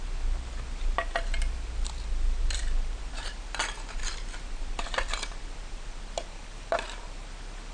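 Broken roof tile fragments clinking against each other as they are picked up by hand from the grass: a dozen or so irregular sharp clicks, the loudest about six and a half seconds in.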